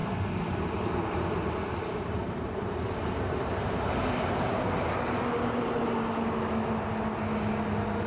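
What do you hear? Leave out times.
Jet engines of a taxiing Boeing 737 running at low thrust: a steady rush with a thin high whine.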